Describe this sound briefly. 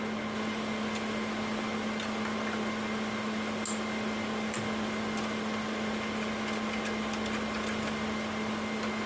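Scattered sharp clicks and clacks of cable connectors being unplugged and a screwdriver working on the metal brackets of a server rack. A steady, even machine hum runs underneath.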